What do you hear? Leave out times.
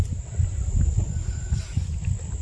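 Wind buffeting the microphone in uneven gusts, over a steady high insect trill.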